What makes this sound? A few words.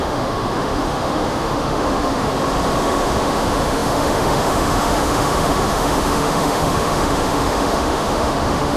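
RC airplane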